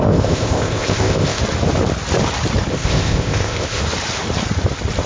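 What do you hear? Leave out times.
Wind buffeting the microphone over water rushing and splashing along the hull of a Viper 640 sport boat sailing on a reach at speed. The wind rumble rises and falls in gusts.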